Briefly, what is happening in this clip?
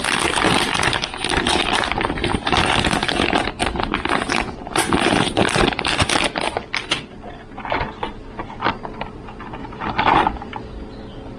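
Hands unpacking and handling fishing lures and their plastic packaging: a run of irregular clicks, taps and crinkles.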